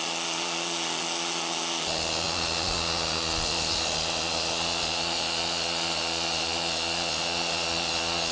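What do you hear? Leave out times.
Needle scaler hammering paint off a cast-iron lathe tailstock.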